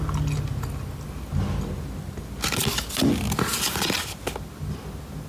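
Cardboard trading cards being slid across one another and flipped through in the hands, with a few brief papery swishes in the middle.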